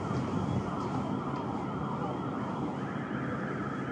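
Sirens wailing: repeated overlapping falling glides in pitch, which settle into a steady held tone about three seconds in, over a low background rumble.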